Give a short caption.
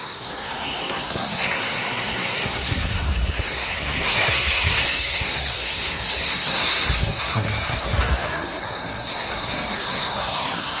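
Sea surf washing and breaking against the rocks below.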